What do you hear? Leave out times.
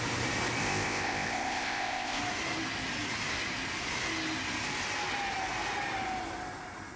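SBB double-deck electric passenger train passing at speed.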